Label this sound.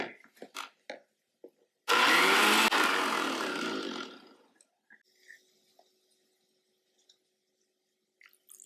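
mixer grinder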